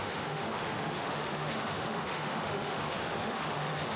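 Loud, steady machine noise with a low electrical hum under it, starting and stopping abruptly: the running equipment of a plant tissue-culture growing room.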